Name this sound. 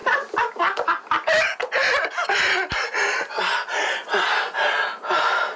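squawking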